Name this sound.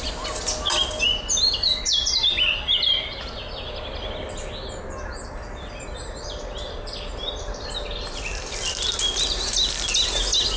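birds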